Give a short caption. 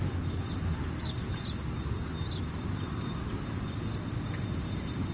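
Small birds chirping in quick clusters of short calls over a steady low hum.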